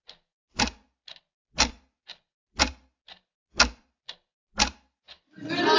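Clock ticking: a loud tick about once a second with a softer tock halfway between. Near the end, a loud, dense sound comes in.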